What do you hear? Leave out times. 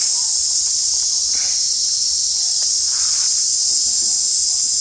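Insects droning in a steady, high-pitched chorus, with a few faint brief sounds scattered through it.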